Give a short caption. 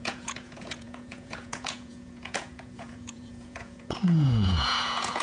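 Light plastic clicks and knocks of toy vehicles and figures being handled on a plastic toy track set.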